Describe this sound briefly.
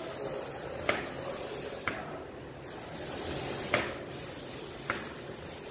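Hose-fed paint spray gun hissing as it sprays paint onto bare steel, cutting out briefly a few times between passes.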